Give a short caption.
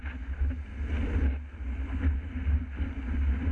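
Rushing water of a breaking wave and whitewater around a stand-up paddleboard, heard through a board-mounted camera with heavy wind buffeting on its microphone and scattered sharp splashes.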